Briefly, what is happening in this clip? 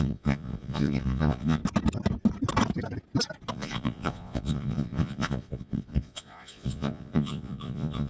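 Steel hand roller pressed and rolled over self-adhesive sound-deadening sheets stuck to the Kombi's metal body panel: a scraping, rubbing sound with many sharp clicks and knocks from the panel.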